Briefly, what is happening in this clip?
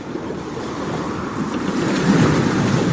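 Ocean surf.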